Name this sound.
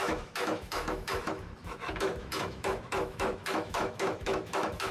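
hammer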